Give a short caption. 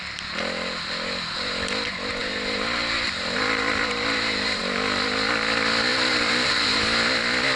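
Motocross bike engine heard from on the bike during a race, revving up and dropping off over and over as the rider works the throttle and gears.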